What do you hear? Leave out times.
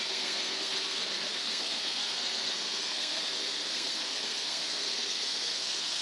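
Tecnova single-screw plastic recycling pelletizing line running, with granules pouring down a chute. Even, unchanging machine noise with a strong high hiss and a faint steady hum.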